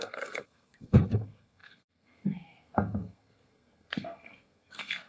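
Kitchen handling noises: a rustle at the start, then a few dull knocks and bumps, the loudest about a second in and about two and a half seconds in.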